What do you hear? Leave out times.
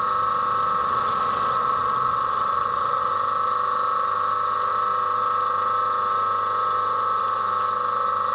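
AEI AC electric motor running steadily with no load on its bare shaft, giving a steady high whine over a low hum.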